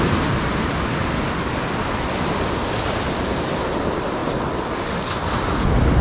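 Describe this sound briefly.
Ocean surf washing and breaking on the shore, with wind on the microphone.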